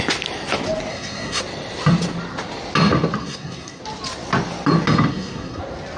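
Irregular knocks and clunks of a steel car wheel being lifted and worked onto the hub and its studs, the loudest about three seconds in, with a few more around five and six seconds.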